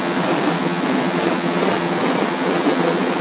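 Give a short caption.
Steady, loud rushing of a swollen river in flash flood, muddy floodwater churning past.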